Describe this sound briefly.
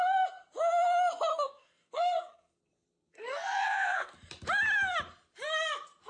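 A woman's short, high-pitched cries in quick succession, each rising and falling in pitch.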